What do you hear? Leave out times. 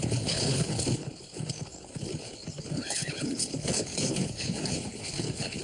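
Horses on the move, hooves clattering on dirt, with neighing now and then.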